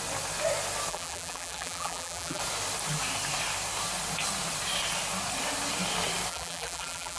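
Battered cauliflower florets frying in hot oil in a large pan, a steady sizzle, with a few light clicks of forks turning the pieces.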